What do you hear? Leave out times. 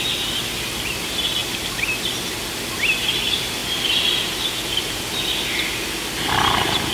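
Many small birds chirping continuously in a dense chorus of short, high calls.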